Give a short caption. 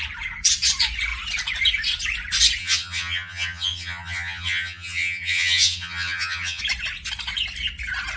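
Budgerigars chattering: a continuous warble of rapid, high chirps and squawks.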